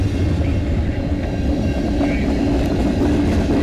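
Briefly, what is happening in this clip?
Freight train's covered hopper and tank cars rolling past at a crossing: a loud, steady rumble of steel wheels on rail with clickety-clack over the rail joints.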